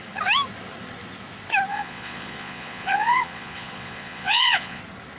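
A purple-naped lory gives four short pitched calls about a second and a half apart, each a quick rising or arched note. The last call is the loudest.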